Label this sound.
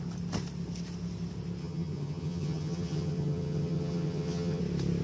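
vehicle engine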